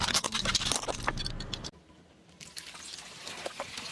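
Small plastic 2x2 puzzle cubes cracking and clattering apart under a car tyre, a dense run of sharp snaps. It stops abruptly about two seconds in, and quieter scattered crackles follow.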